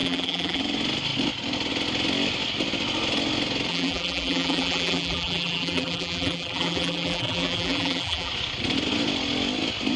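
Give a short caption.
Enduro motorcycle engine, heard from on the bike, revving up and down again and again as it rides over rough, rocky ground.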